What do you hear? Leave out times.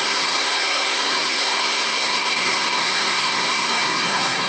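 Spindle motor of a multi-head CNC router speeding up.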